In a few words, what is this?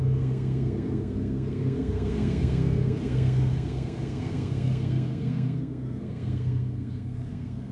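big cat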